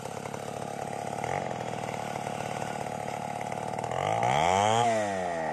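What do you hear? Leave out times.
Large two-stroke chainsaw, a home-assembled saw similar to a Stihl 070, ripping a log lengthwise into planks.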